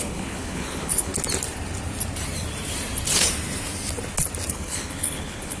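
Soft rustling of leaves and light clicks from hands working through tomato plants while picking the fruit, with one sharp click a little past the middle.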